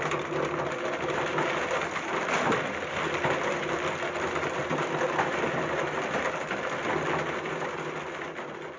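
Electric printing adding machine clattering continuously and fast as its keys are punched and its printer drives the paper tape, with a steady motor drone underneath; it fades out near the end.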